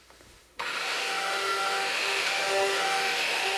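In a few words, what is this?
stick blender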